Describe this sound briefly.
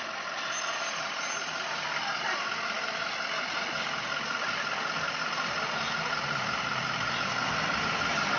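A slow procession of emergency vehicles rolling past, an ambulance and a fire department SUV with fire engines behind, their engines running steadily.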